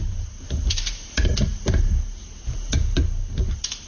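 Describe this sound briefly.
Socket wrench ratchet clicking in short, irregular runs as the oil pump bolts are run down and torqued on a Detroit Diesel 3-53 front cover, with knocks and clinks of metal tools and sockets being handled.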